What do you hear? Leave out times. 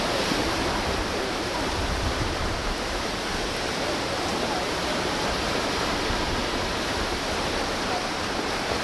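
Steady wash of sea surf breaking on a rocky shore, mixed with wind.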